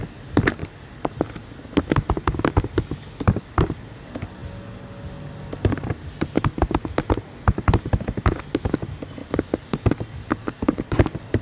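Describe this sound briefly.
Typing on a computer keyboard: quick runs of keystroke clicks broken by short pauses, with a few harder single strikes.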